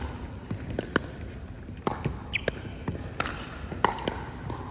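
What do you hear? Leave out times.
Pickleball rally: sharp, irregular pops of paddles striking a plastic pickleball, sometimes several in quick succession, mixed with the ball bouncing on a hardwood gym floor and short squeaks of sneakers on the wood.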